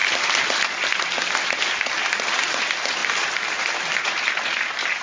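Audience applauding, a dense steady patter of many hands clapping that eases slightly near the end.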